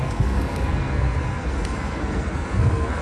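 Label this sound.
street ambience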